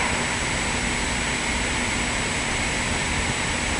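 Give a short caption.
Steady mechanical hum and hiss, unchanging throughout, with a faint low hum and a thin high whine over it.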